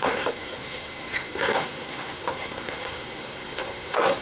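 Light clicks and knocks of thin laser-cut MDF box panels being handled and set against one another on a wooden jig board, with one sharper knock about four seconds in.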